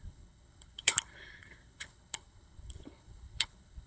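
Light metallic clicks and ticks, a string of separate sharp ones with the loudest about a second in, as a slotted lock cap is worked by hand onto a car's axle nut at the wheel hub.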